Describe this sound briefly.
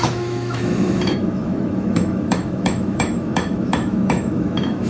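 Hand hammer striking a hot, twisted railroad spike on a steel anvil: several clusters of quick, ringing blows.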